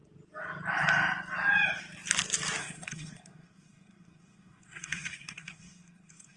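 A rooster crowing once, starting about half a second in and lasting about a second and a half, followed by a brief rustling noise.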